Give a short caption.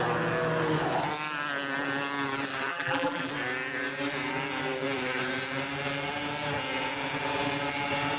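Several 270cc micro sprint car engines racing together at speed, their pitch rising and falling as the cars accelerate and back off.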